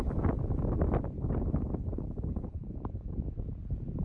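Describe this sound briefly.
Strong gusty wind, about 20 knots gusting to 30, buffeting the microphone.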